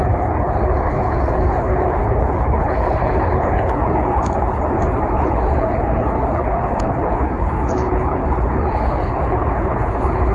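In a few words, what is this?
outdoor ambience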